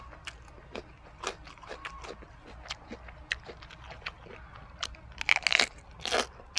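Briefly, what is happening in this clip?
Close-up chewing and crunching of jellyfish and beef omasum salad, with rapid wet mouth clicks throughout.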